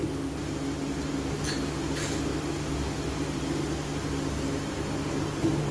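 Steady machine hum with a few fixed low tones throughout. A short knock comes right at the start and another just before the end, as a hand dips into a metal bucket of mortar.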